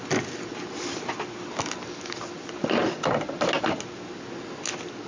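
Light clicks and taps of pen cases and packaging being handled at a desk: one tap early, a quick run of four or five around the middle, and one more shortly after.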